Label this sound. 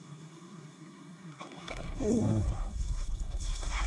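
fish splashing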